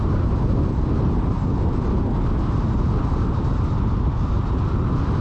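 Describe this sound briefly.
Car driving at road speed on a paved highway: steady tyre and wind noise with a low rumble.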